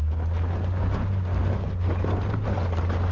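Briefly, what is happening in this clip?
Jeep engine running under steady load on a dirt trail.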